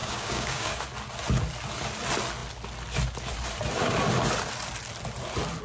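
Plastic packing wrap rustling and crinkling as it is pulled out of a cardboard box by hand, with a few sharper crackles.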